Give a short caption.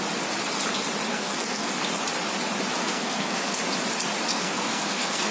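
A steady hiss with faint scattered ticks.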